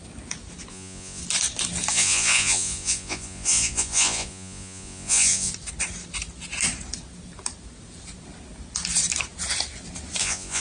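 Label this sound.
candy wrapper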